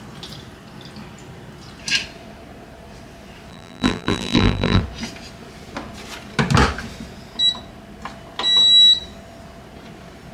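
Rice cooker's inner pot knocking into place and the lid snapping shut, followed by the cooker's control panel beeping: one short beep, then a longer one as the timer is set.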